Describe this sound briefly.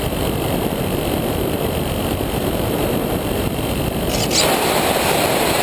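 Steady wind rush and buffeting on the microphone of a GoPro carried by an Easystar II RC plane in flight.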